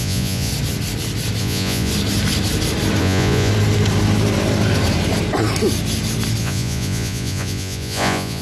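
Fine wire brush scrubbing the metal of a motorcycle engine crankcase in quick back-and-forth strokes, rasping off crusted grime softened by a detergent-and-petrol cleaner. One sharper knock sounds a little past halfway.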